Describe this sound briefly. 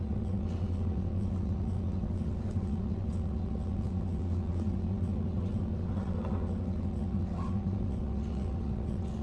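Steady hum of a diesel railcar's engine heard inside the passenger cabin, with faint clicks and rattles.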